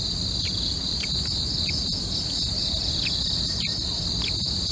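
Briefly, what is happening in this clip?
Steady, high-pitched chorus of insects, with many brief faint chirps scattered through it.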